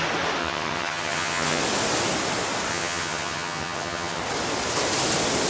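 Steady rushing noise of sea water and waves picked up by a waterproof camera while snorkelling.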